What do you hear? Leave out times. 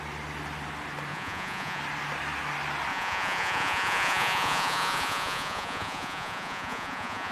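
Road traffic passing close by: vehicles go past one after another, each a swell of tyre and engine noise that rises and fades.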